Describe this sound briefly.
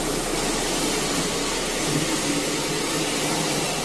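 A 175 rpm rotary floor machine running steadily, its pad scrubbing carpet in very-low-moisture encapsulation cleaning.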